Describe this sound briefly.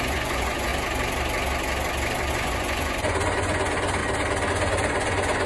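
Inboard boat engine idling steadily, heard close up in the engine compartment, with an even low pulsing beat.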